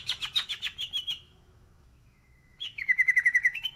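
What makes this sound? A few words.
greater green leafbird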